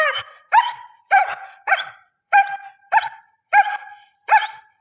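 German Shepherd barking over and over, a steady run of short, fairly high-pitched barks nearly two a second, while it is held back by the chest; the first bark is drawn out with a wavering pitch, almost a yelp.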